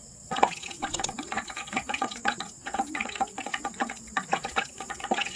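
Cooking oil being poured into an electric pot cooker: a dense, irregular run of splashing starts about half a second in and cuts off abruptly near the end.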